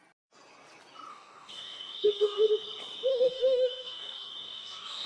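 Mottled wood owl hooting: a quick run of four low hoots, then three slightly higher ones. A steady high insect trill, as from crickets, starts just under two seconds in and runs under the hoots.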